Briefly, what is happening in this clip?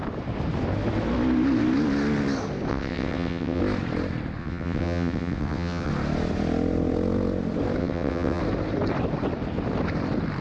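Dirt bike engine heard from the rider's helmet camera, revving up through the gears and easing off again and again, its pitch climbing and dropping.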